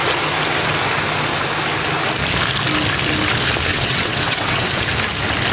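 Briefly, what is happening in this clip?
Fish deep-frying in a large pan of hot oil: a loud, steady crackling sizzle that starts suddenly as the fish goes into the oil.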